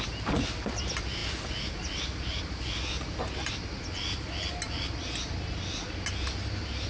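A bird calling over and over in short, high chirps, about two a second, with a couple of light knocks near the start.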